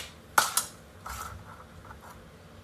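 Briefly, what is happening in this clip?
Handling noises from picking up a live lobster out of a steel bowl: a few short, sharp clicks and knocks of shell against metal.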